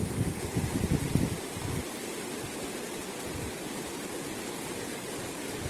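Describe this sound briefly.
Shallow mountain stream rushing steadily over stones.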